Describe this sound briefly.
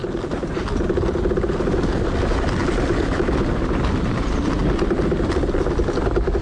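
Kickstand of a DIY 72-volt electric motorcycle rattling continuously as it rides over a bumpy dirt trail, over a low rumble of tyres on the ground.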